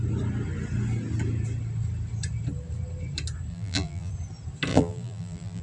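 Light clicks and taps of small circuit boards and a potentiometer being handled on a workbench: a few scattered clicks, the sharpest about four and a half seconds in, over a steady low rumble.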